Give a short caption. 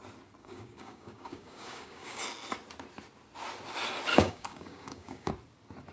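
Cardboard rubbing and sliding as a printed sleeve is slid off a cardboard pistol box and the box is handled, with a few short knocks.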